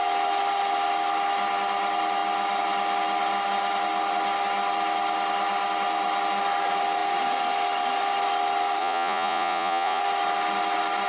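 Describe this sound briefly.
Metal lathe running steadily, its drive giving a constant whine as it turns a high-tensile steel ring in the chuck.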